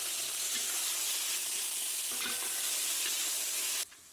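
Meat frying in a pan, a loud steady sizzle that cuts off suddenly about four seconds in.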